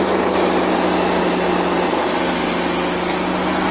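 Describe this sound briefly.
Hoover Convertible upright vacuum cleaner running on its high speed setting, with a steady motor hum and a rush of air.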